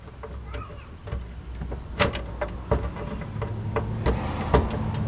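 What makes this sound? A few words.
diffuser hardware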